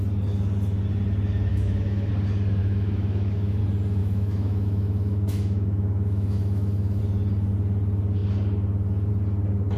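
Steady low electrical hum with a ladder of overtones, and a few faint scrapes of chalk on a blackboard.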